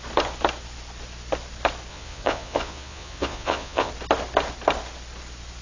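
Chalk tapping against a blackboard as digits are written: about a dozen sharp taps, coming closer together toward the end and stopping about four and a half seconds in.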